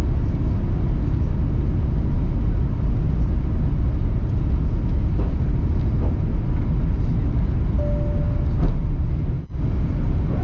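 Steady low rumble of airliner cabin noise in an Airbus A350-900 climbing out after takeoff: the Rolls-Royce Trent XWB engines at climb thrust and the airflow over the fuselage. The sound drops out briefly about nine and a half seconds in, and a tone starts rising near the end.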